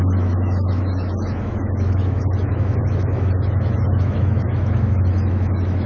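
Diesel engine of a First Great Western High Speed Train (Class 43 InterCity 125) power car running, a steady low hum with engine noise over it, as the train moves off along the platform.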